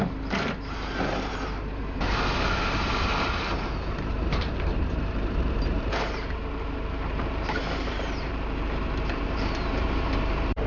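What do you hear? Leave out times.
A truck engine running steadily, broken by several short, loud bursts of mechanical noise.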